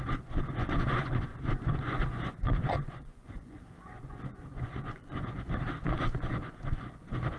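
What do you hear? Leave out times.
Wind rumbling on a body-worn camera's microphone, with irregular rustling and knocks as the wearer moves on foot over tussocky grass.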